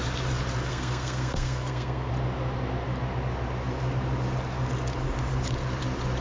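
Trading card being slid into a plastic penny sleeve and a rigid clear toploader by gloved hands: faint plastic rustles and ticks, with one sharp click about a second in. A steady low hum runs underneath.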